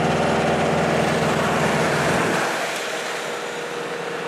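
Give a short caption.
Fire truck diesel engines on the road.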